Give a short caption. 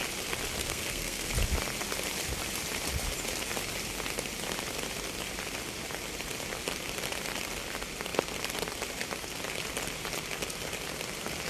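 Steady rain falling on a surface.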